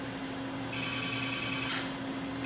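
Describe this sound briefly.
Excimer laser firing.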